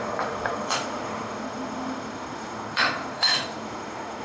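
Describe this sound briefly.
Chopsticks tapping and clinking against a glazed ceramic bowl as minced garlic and spring onion are scraped out into a wok: a string of light, irregular clicks.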